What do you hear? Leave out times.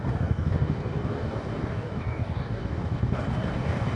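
Steady low rumble of street noise, with motor vehicles running and voices in a crowd.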